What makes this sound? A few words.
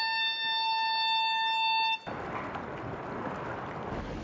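air horn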